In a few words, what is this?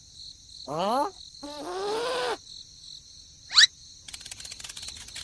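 engine and animals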